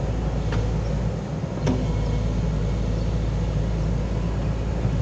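Foton crawler excavator's diesel engine running steadily while the boom and bucket work, with a single sharp knock about one and a half seconds in.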